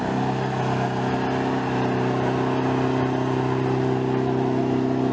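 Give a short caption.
Diesel pickup trucks revving and pulling away hard, the engine note climbing in several rising pulls.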